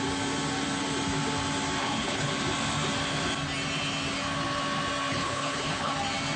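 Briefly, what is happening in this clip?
Handheld electric heat gun blowing steadily with a constant motor hum, heating the heat-shrink butt connectors on a car stereo wiring harness.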